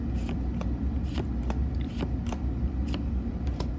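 Pokémon trading cards being flicked through one at a time in the hand, each card sliding off the stack with a short papery snap, two or three a second, over a low steady hum.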